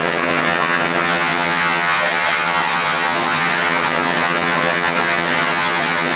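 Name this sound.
stream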